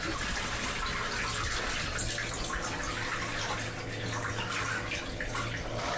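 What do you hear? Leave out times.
Water poured from a bucket into a boat's bilge around a Rule-Mate 1100 automatic bilge pump, filling the sump to trigger the pump's automatic switch. The splashing grows gradually louder.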